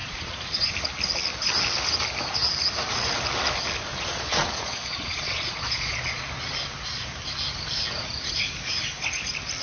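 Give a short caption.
Outdoor ambience of insects trilling and birds chirping, faint and steady.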